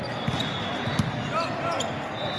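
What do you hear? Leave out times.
Volleyball tournament hall: a constant hubbub of many voices from players and spectators.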